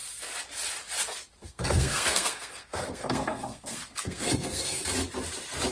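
Dressmaking scissors cutting through a paper pattern laid on fabric, in irregular scraping snips with the paper rustling and rubbing on the table.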